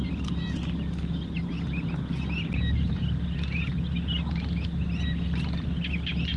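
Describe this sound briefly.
A flock of ducklings peeping continuously as they feed.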